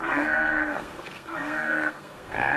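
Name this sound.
tamaraw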